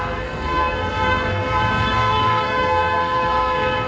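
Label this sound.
horn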